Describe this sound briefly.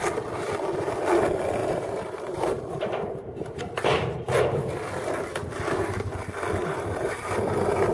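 Skateboard wheels rolling on rough asphalt, a steady rumbling noise, broken several times by sharp clacks of the board hitting the ground.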